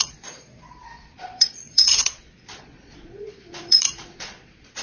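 Roasted Gayo Wine coffee beans dropped by hand into a small glass on a kitchen scale, clicking and clinking against the glass in several short clatters with pauses between.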